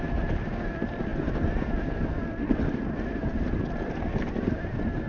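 Mountain bike rolling over rocky desert singletrack: the tyres make a steady rumble on gravel and dirt, mixed with wind on the microphone.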